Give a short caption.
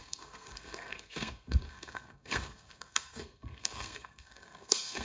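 Glossy slime with clay and glitter mixed in, squished, folded and stretched by hand, giving irregular sticky squelches and crackles.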